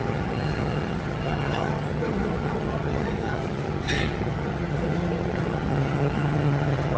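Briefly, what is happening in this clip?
Forklift engine running steadily as it moves a heavy load.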